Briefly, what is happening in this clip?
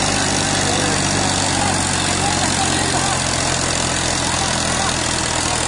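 Sonalika 60 RX three-cylinder diesel tractor engine working hard at a steady speed, pulling a fully loaded soil trolley through soft, sandy ground. The engine note holds even, without bogging down under the load.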